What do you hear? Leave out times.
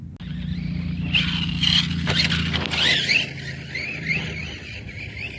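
RC truck's electric motor running hard, its whine rising and falling with the throttle, over a low steady rumble.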